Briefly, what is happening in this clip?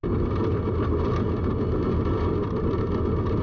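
Tram running along street track at speed, heard from inside the driver's cab.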